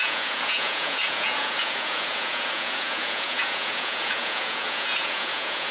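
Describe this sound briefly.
Taiwanese oyster omelettes sizzling steadily in oil on a flat-top griddle, with light scrapes and taps of metal spatulas against the plate.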